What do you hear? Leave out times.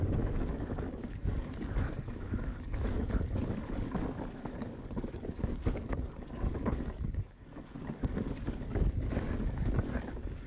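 Wind rushing over the microphone of a body-mounted camera on a fast mountain-bike run, mixed with tyre noise on the trail and frequent knocks and rattles as the bike goes over bumps.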